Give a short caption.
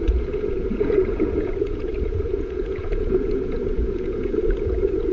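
Muffled underwater sound picked up by a camera held below the surface while snorkelling: a steady low rumble of moving water.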